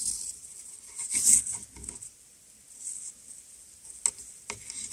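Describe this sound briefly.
Irregular rubbing, rustling and small clicks of hands working at a car's rear-view mirror, hanging an air freshener.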